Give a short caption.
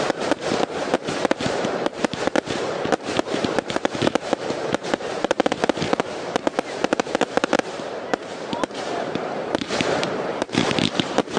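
Fireworks batteries firing in rapid succession.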